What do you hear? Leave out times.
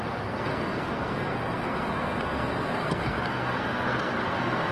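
Steady rushing background noise with a low hum underneath and a few faint ticks.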